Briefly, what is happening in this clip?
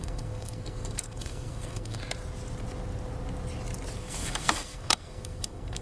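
Power drill running in spells, mixed with knocks and clatter from working on a car door.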